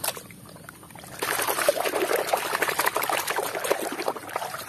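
Water splashing and sloshing as a hand swishes and scrubs a muddy toy truck in a tub of foamy, soapy water. It starts about one and a half seconds in, a busy run of many small splashes.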